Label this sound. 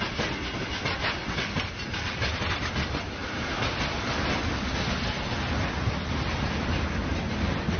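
freight train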